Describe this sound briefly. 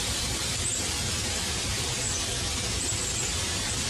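Steady rush of a flowing stream, with faint, short, high chirps recurring over it.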